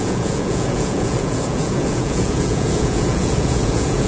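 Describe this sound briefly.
Automatic gantry car wash heard from inside the car: the wash machine runs steadily while water sprays and rotating brushes swish over the body, muffled by the cabin. The sound grows louder several times as the brushes and spray sweep past.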